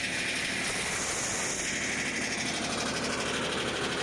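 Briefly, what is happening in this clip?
Babool-wood toka cutting machine running, chopping acacia branches into chips: a loud, steady mechanical din of the drive and blades.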